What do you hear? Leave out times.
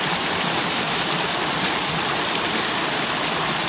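Shallow mountain creek rushing and splashing over rocks, a steady, even rushing of water.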